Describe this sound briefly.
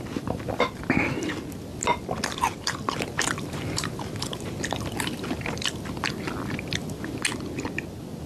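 Close-up eating sounds: chewing milk-soaked chocolate cookie sticks, with many small wet mouth clicks and crunches.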